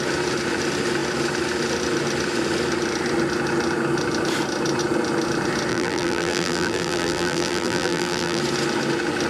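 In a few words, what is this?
drill press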